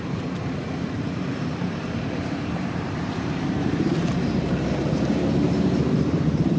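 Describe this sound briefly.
A motor vehicle's engine hums steadily.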